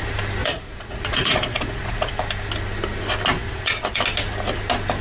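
Irregular small clicks and taps of plastic and metal as a Corsair H100i pump block is handled and screwed down onto its AM3+ CPU mounting bracket, over a faint steady low hum.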